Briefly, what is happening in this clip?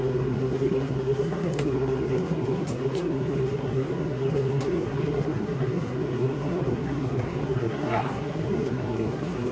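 Jet airliner's engines heard from inside the cabin during the landing rollout.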